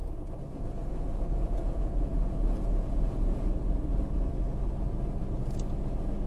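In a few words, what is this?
car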